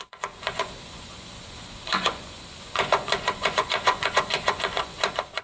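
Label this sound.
pushbutton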